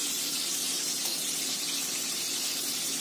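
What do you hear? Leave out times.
Hot oil sizzling steadily in a kadhai with fried bitter gourds.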